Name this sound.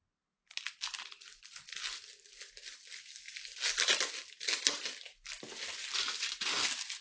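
packaging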